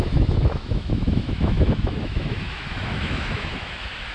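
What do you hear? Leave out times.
Wind buffeting the microphone over waves washing against the boulders of a rock breakwater.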